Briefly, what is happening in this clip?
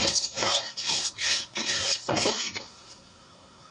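A wooden spoon stirring golden-toasted rice in a nonstick pot: repeated scraping strokes with the grains rustling.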